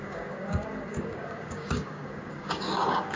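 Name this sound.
keyboard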